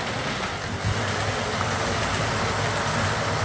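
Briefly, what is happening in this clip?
Hornby OO gauge Class A4 Mallard model locomotive running on the layout, its motor humming and its wheels and trailing coaches rumbling and clicking over the rail joints, freshly serviced with cleaned pickups and oiled wheels.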